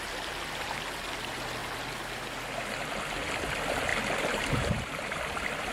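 Steady rush and trickle of a small stream flowing, with a couple of dull low thumps in the second half.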